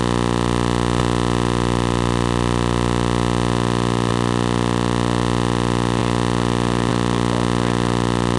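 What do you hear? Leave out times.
A steady buzzing hum with many overtones, unchanging in pitch and level.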